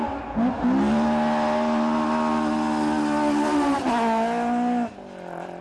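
Rally car engine at high revs on a gravel stage, holding a steady, high note as it comes through. The revs drop sharply a little after three and a half seconds in as the driver lifts, then after a short quieter spell the engine revs up hard again near the end.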